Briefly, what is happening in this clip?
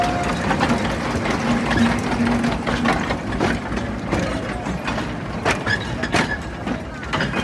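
Small narrow-gauge diesel locomotive hauling open carriages draws near and passes, its engine hum growing louder.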